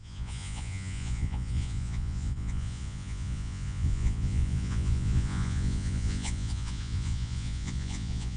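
Wind buffeting a camera microphone: a loud, fluttering low rumble with scattered light clicks and ticks over it.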